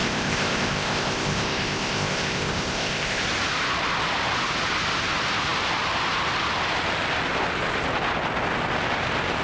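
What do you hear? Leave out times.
DJI Phantom 2 quadcopter's brushless motors and propellers buzzing loud and close in a steady hum, with a rush of air.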